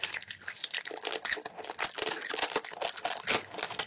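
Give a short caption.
Close-miked wet chewing and lip smacking of a laver-wrapped bite of fried rice and spicy marinated raw crab: a dense run of crackly, sticky clicks with brief pauses.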